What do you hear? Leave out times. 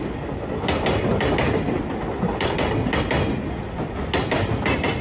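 DD200 diesel-electric locomotive passing close with a low engine rumble.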